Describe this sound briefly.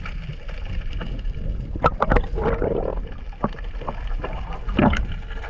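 Underwater sound picked up by a diver's camera: muffled water rushing and gurgling, with scattered sharp clicks and knocks at irregular intervals.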